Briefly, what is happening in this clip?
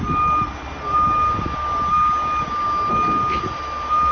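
Heavy wrecker's diesel engine running with a high warning alarm beeping in long, closely spaced pulses while it holds a lifted semi trailer on its boom cable.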